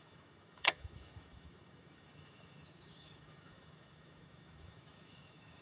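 Steady, high-pitched chirring of insects. At the very start come two muffled knocks of the phone being handled against the microphone, and a sharp click follows about half a second in.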